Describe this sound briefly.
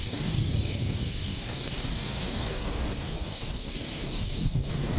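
Rushing wind buffeting the microphone of a rider speeding down a long zipline cable, a steady hiss.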